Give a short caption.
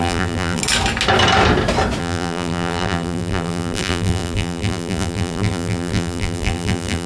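Wooden chopsticks and a nonstick frying pan clattering as an omelet is worked and the pan handled.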